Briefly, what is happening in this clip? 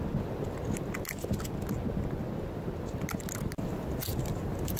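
Irregular light metallic clicks and scrapes as a utility knife blade pries at a rusted steel part stuck on a metal sleeve.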